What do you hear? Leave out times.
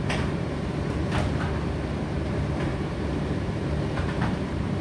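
Indesit IDC8T3 condenser tumble dryer running on high heat: a steady low motor hum and drum rumble, with irregular light clicks and knocks as the load tumbles in the drum.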